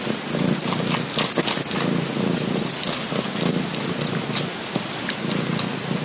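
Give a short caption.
A cat purring softly in a steady, pulsing low rumble.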